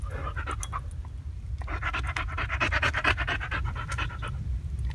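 Boxer dog panting rapidly, the breathing growing louder about two seconds in and easing off near the end.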